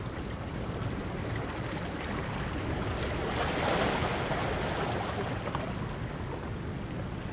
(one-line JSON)
{"title": "Jizazalay, Ponso no Tao - Tidal and wave", "date": "2014-10-29 10:15:00", "description": "sound of the waves, Tidal and wave\nZoom H2n MS +XY", "latitude": "22.08", "longitude": "121.52", "altitude": "9", "timezone": "Asia/Taipei"}